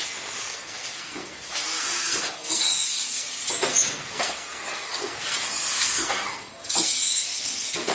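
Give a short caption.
Automated thermoforming and robotic palletizing line running.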